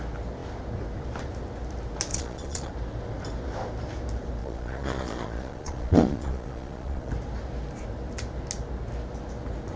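Scattered light clicks and taps of desk work, from computer mouse clicks and hands on a card box, with one louder knock about six seconds in.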